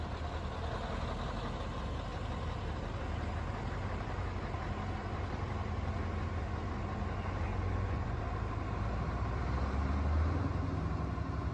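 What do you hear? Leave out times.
Heavy lorry diesel engines running as tractor units, among them a Scania T-cab and a Renault T, pull slowly past one after another.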